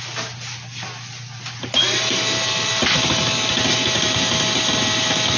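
Small pink cordless screwdriver starting up about two seconds in and running steadily with a motor whir, its bit turning a screw in a wooden cabinet drawer front.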